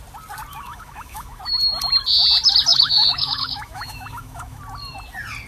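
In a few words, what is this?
guinea pig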